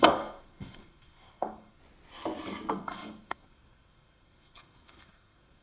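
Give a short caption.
Pine angle brackets being handled and set in place: wood scraping and rubbing on wood, with scattered knocks.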